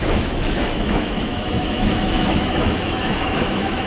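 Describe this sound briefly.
Passenger train at the station platform running steadily: a continuous rumble with a faint high whine.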